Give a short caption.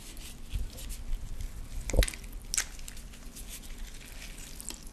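Halved citrus fruit squeezed by hand over a bowl: irregular wet crackling and squishing as the rind and pulp give way.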